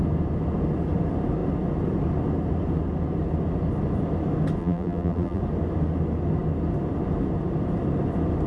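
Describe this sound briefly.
Steady cabin drone of an Airbus A320 in flight.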